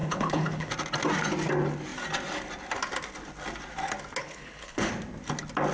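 Rusty steel battery-compartment floor panel of a Leyland Moke being wrenched loose by hand: an irregular string of metallic clicks, scrapes and rattles as the cut panel flexes against a remaining weld, with one louder knock near the end.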